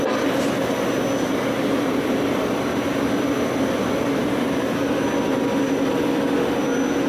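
A steady mechanical hum with a low, constant drone, and a small click just after the start.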